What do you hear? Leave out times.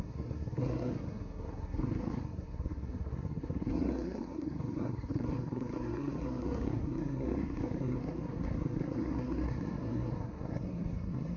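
Single-cylinder four-stroke enduro motorcycle engine running on a trail ride, its revs rising and falling constantly with the throttle, with some clattering over rough ground.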